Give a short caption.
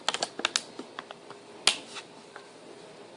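Golden retriever puppy chewing a clear plastic strawberry clamshell container: sharp plastic clicks and crackles come in a few quick clusters.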